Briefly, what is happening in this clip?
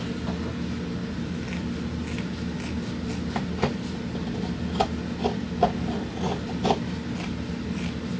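Scissors snipping through upholstery cloth, trimming the excess off a freshly sewn seam.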